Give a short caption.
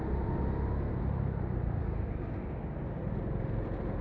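Go-kart engine heard from on board, its pitch climbing and dropping again and again as the throttle opens on the straights and eases into the corners, over a steady rush of engine and running noise.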